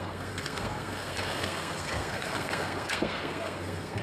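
Ice hockey play in an arena: sharp clacks of sticks on the puck and ice, loudest about one and a half seconds in and again just after three seconds, over a steady murmur of the crowd.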